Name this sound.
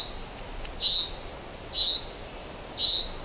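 songbird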